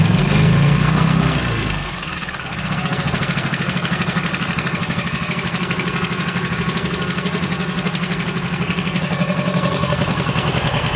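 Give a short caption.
2015 Tohatsu MFS6C 6 hp four-stroke outboard motor starting, revving up briefly and settling into a steady idle while it runs in a barrel of water.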